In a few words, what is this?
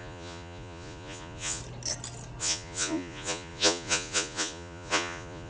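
clicks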